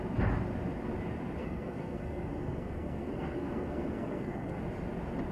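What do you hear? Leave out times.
A heavy goods vehicle's diesel engine runs steadily at low revs, heard from inside the cab as a low rumble.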